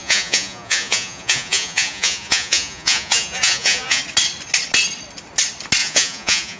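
Gatka sparring: weapons clashing against each other and against a small round shield in a rapid, steady run of sharp strikes, about four a second, some with a brief metallic ring.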